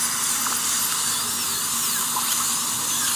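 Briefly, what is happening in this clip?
High-speed dental air-turbine handpiece whining over a hiss of air, water spray and suction as it drills out the filling over an implant crown's screw-access channel.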